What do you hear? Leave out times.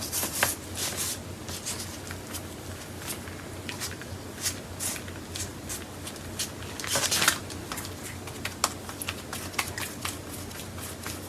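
Hands folding and rolling filled dough on a sheet of baking paper. The paper faintly rustles and crinkles.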